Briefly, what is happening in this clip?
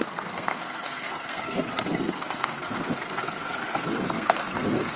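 Isuzu Trooper 4x4's engine running steadily at low revs, with a few faint clicks.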